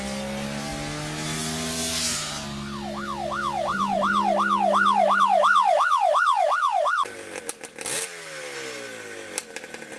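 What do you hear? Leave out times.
Motorcycle engine accelerating, its pitch climbing and dropping in steps as it shifts up through the gears.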